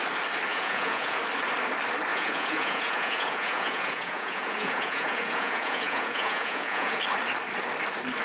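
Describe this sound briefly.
Sustained applause from a theatre audience, with the cast on stage clapping along; it breaks out at once and holds steady throughout.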